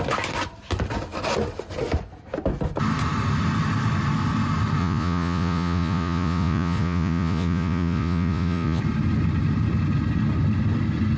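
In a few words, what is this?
appliance hum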